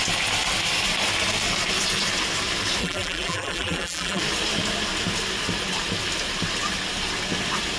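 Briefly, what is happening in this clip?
Battered green chillies deep-frying in hot oil in a kadai: a steady sizzling hiss with small crackling pops.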